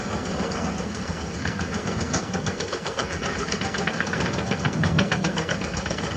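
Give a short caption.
Heavy diesel engines of hydraulic excavators and dump trucks running together while the excavators dig and load, swelling louder now and then.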